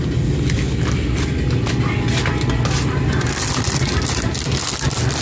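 Plastic toothbrush packaging crinkling and rustling as the packs are handled and put into a plastic shopping basket, with scattered small clicks at first and denser crinkling in the second half, over a steady low hum.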